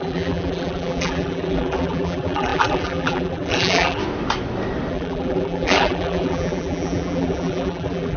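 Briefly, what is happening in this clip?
Steady low mechanical rumble.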